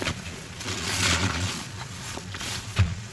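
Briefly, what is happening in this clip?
Soapy sponges scrubbed and squeezed against a stainless steel sink.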